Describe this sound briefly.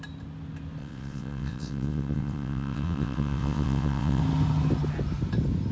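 Engine of a tracked crawler carrier running steadily.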